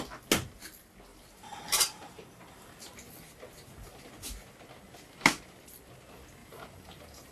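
Sharp clinks and knocks on a large stainless steel tray while a sturgeon is gutted by gloved hands. Two come close together near the start, one about one and a half seconds in and another about five seconds in, over quiet handling.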